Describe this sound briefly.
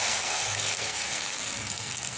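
Beaten egg mixed with chopped onion and green chilli poured into hot oil in a non-stick pan, sizzling steadily as it fries.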